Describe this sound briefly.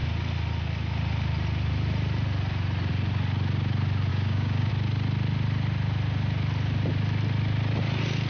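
Motorcycle fitted with an aftermarket 'srigala' exhaust, cruising at a steady speed: a loud, steady, low exhaust note that holds nearly the same pitch, with a few brief rushes of noise over it.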